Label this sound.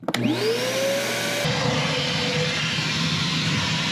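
wet vacuum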